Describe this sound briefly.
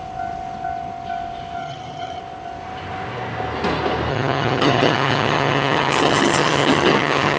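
A level-crossing warning bell ringing.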